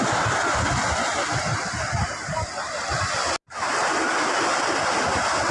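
Surf breaking and washing up a sandy beach, a steady rushing wash of waves, with wind rumbling on the microphone underneath. The sound cuts out completely for an instant a little past halfway.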